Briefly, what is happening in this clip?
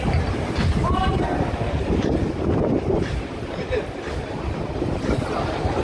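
Wind buffeting the microphone with an uneven low rumble, and snatches of people's voices in the background.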